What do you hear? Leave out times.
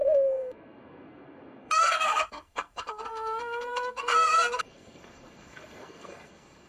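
Domestic chickens clucking after a brief silence.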